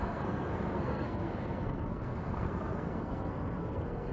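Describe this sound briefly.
Road traffic passing steadily: vehicle engines and tyres.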